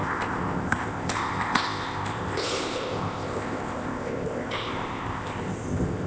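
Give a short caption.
Table tennis ball clicking repeatedly off the bats and the table during rallies.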